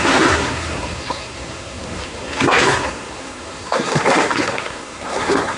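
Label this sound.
water splashing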